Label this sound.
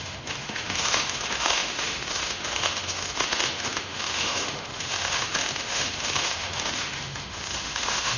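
snack packet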